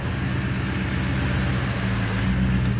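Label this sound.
truck engine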